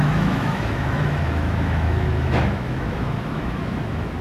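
Urban street ambience: a steady low rumble of nearby vehicle traffic, with one short click about two and a half seconds in.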